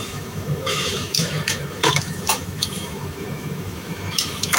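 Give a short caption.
Dry bar soap being cut with a small metal blade: about fifteen crisp snaps and cracks at irregular intervals as chips break off, over soft scraping.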